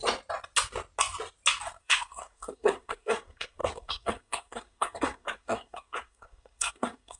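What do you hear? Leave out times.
Close-miked mouth sounds of a person eating fried chicken.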